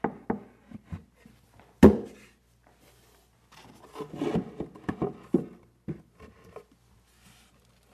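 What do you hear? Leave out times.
Plywood and MDF case parts being handled and fitted together: irregular wooden knocks and taps with some sliding and rubbing, as the panels are set into their dadoes and rabbets.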